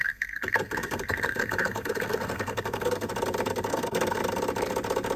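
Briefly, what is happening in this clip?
Decent espresso machine's pump buzzing as it pushes water through the coffee puck during a turbo bloom espresso shot.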